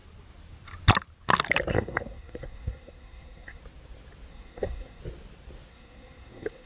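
A waterproof camera dunked into the sea: a sharp knock and a short burst of splashing about one and a half seconds in, then muffled underwater sound with scattered faint clicks.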